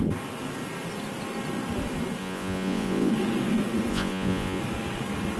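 Low, uneven wind rumble on the microphone, with a faint click about four seconds in.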